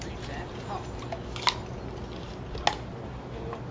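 Two sharp clicks about a second apart over a faint outdoor background.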